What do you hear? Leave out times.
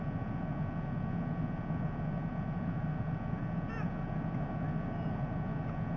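Steady hum and hiss from the nest camera's audio feed.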